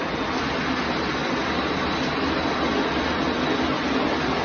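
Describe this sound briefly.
Shower running: a steady hiss of falling water.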